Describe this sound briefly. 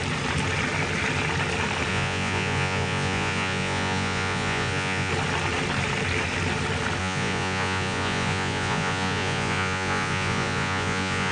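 Steady sizzling hiss of oil deep-frying, swelling and easing slowly, over a low hum.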